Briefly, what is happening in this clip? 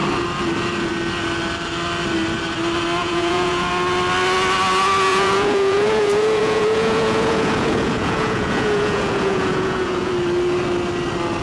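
BMW S1000RR superbike's inline-four engine at race pace, heard onboard.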